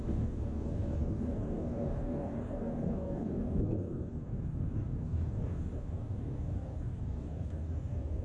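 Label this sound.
road traffic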